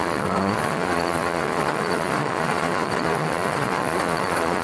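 Steady background hiss with faint, fast, high-pitched cricket chirping running through it: a night-time ambience.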